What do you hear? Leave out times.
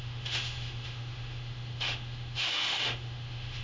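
Steel plates being handled, flipped and slid on a steel welding table.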